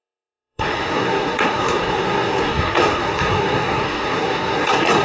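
Dead silence for the first moment, then a steady faint hiss with five sharp clicks and taps, the last two a quick pair near the end.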